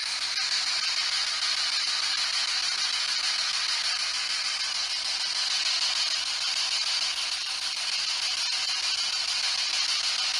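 Ghost box radio giving out a steady hiss of static, with the hiss sitting high in pitch; it cuts in suddenly at the start.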